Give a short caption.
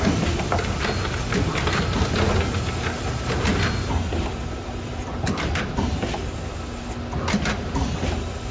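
Premier Starcap servo chuck starwheel capping machine running: a steady low hum under a hiss, with irregular light clicks and knocks as it indexes jars and spins and torques caps onto them.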